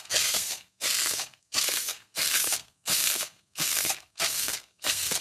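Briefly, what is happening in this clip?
Sandpaper rubbing over the painted metal body of an air hammer during wet sanding.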